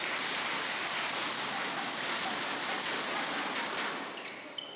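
Spectators applauding, dying away about four seconds in. A table tennis rally then starts, with a few sharp clicks of the ball off the table and bats.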